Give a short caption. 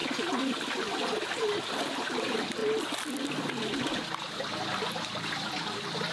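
Steady rush of running water, trickling and splashing without a break.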